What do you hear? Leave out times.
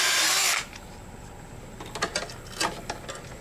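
Corded rotary tool with a wire cup brush scrubbing rust off the magnet on a lawn mower flywheel, a steady high whine.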